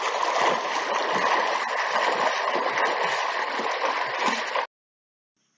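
Water splashing and sloshing close to the microphone as two people push off and swim away in a swimming pool. It cuts off suddenly about four and a half seconds in.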